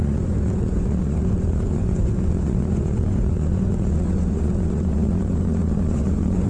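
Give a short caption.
Yamaha MT-07's parallel-twin engine pulling steadily in fifth gear at highway speed, heard from the rider's seat without wind noise.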